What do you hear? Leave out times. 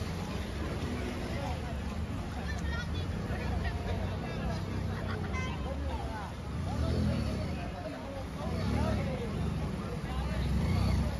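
Several people talking over the running engines of motor scooters moving through floodwater.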